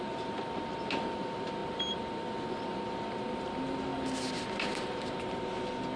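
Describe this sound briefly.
Steady hum and road noise inside a moving vehicle's cabin, with a constant high tone.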